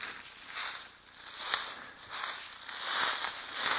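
A hiker's footsteps pushing through dry leaf litter and low brush, the leaves and stems rustling with each stride, at about one step a second.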